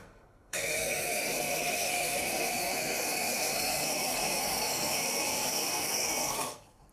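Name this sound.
steam wand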